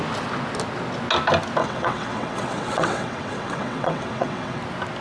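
A handful of short clicks and knocks as a circular saw's base plate and a speed square are set in place on a 2x8 board, lining up a cut. The loudest knock comes about a second in.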